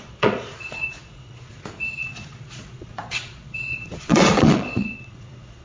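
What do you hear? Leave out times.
Knocks and bumps from a wooden chest being opened and moved about in.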